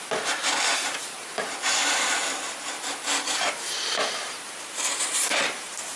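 Wood chisel scraping and shaving excess edge banding off the edge of a melamine board: a series of light scraping strokes with a few sharp clicks between them.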